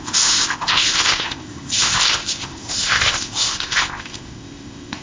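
Pages of a thick paperback textbook being turned by hand, about five papery rustles in quick succession over the first four seconds, then quieter. A faint steady hum sits underneath.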